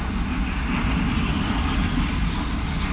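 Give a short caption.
Avro Vulcan's four Rolls-Royce Olympus turbojets heard from a distance as a steady rumble and hiss.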